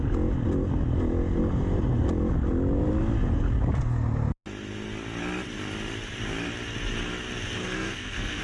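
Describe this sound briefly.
Dirt bike engine revving hard, its pitch rising and dropping repeatedly, with a heavy low rumble.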